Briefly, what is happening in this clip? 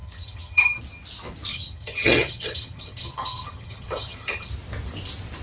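Metal spoons and chopsticks clinking and tapping against ceramic bowls and a metal tray during a meal. The taps are scattered and irregular, and a few ring briefly.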